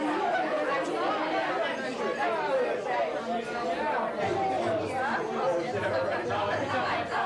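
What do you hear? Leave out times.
Crowd chatter: many people talking over one another at once, at a steady, fairly loud level.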